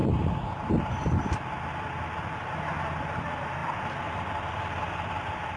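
Steady background noise, an even hiss with a faint constant hum-tone, with a few brief soft sounds in the first second and a half.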